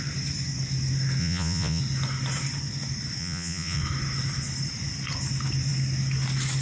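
Hens pecking at ground corn on grass, with scattered faint pecking clicks over a steady low hum.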